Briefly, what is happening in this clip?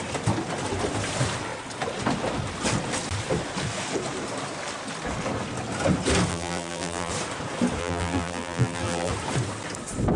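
Wind rushing over the microphone on an open boat at sea, with choppy waves splashing and slapping irregularly against the hull.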